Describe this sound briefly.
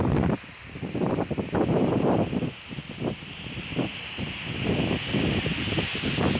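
Wind buffeting the microphone in irregular gusts.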